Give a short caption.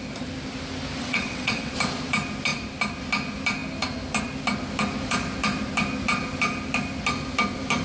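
Steel chipping hammer striking a flux-cored weld bead on steel plate to knock off slag.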